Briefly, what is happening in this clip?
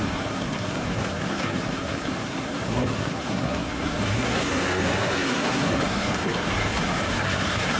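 Engine and road noise inside an off-road SUV driving a muddy dirt road: a steady engine drone with tyre and gravel noise and occasional knocks from the body over bumps.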